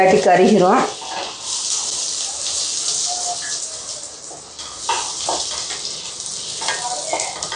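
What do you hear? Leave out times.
Butter sizzling as it melts and bubbles in a nonstick kadai.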